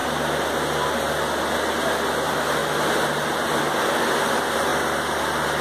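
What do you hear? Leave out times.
Stationary Talgo passenger train's engine idling: a steady, unchanging low hum with an even rushing noise layered over it.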